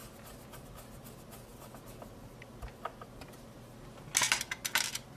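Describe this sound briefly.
Small metal screws and a screwdriver being handled, giving sharp little clicks and rattles in several separate bursts, with quieter stretches between.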